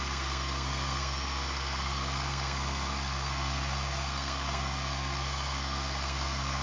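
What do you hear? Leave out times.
Mercedes 190SL inline four-cylinder engine on twin Solex carburetors, idling steadily with a slow, even pulsing while it warms up from a cold start.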